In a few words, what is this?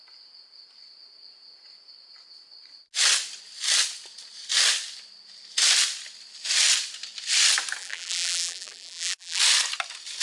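rasping strokes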